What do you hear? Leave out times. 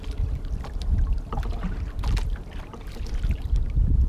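Wind buffeting the microphone and water slapping against the hull of an outrigger boat at sea.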